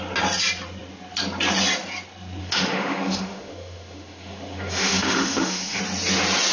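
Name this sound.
batter sizzling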